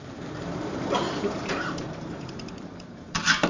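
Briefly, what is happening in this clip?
Sliding lecture-hall chalkboard panels being moved by hand.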